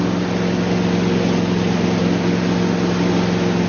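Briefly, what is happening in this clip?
Wake boat's inboard engine running steadily under way, a constant drone with a steady hum, over the rush of wake water and wind.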